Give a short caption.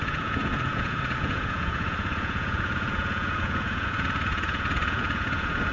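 Enduro-style motorcycle engine running under way, a steady drone with road and air noise.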